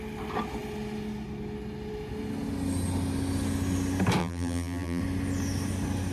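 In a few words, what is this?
diesel engine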